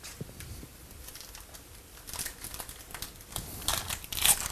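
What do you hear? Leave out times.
Foil trading-card pack being torn open and its wrapper crinkled as the stack of cards is pulled out.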